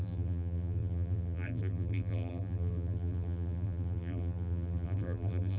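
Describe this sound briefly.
Steady low drone of a semi truck's diesel engine and road noise heard from inside the cab while driving.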